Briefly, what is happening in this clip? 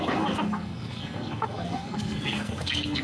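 A flock of chickens clucking continuously as they crowd around a basket and eat.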